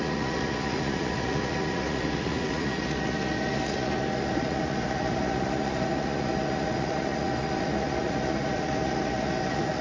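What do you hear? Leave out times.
Helicopter in flight: engine and rotor noise as a steady, loud drone, with a few steady whining tones held over it.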